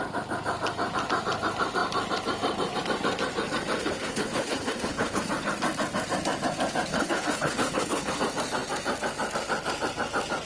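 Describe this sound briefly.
Simulated steam-locomotive exhaust from a MyLocosound sound card in a Piko BR 24 G-scale model, played through the model's small speaker: a steady run of rapid, even chuffs as the locomotive runs.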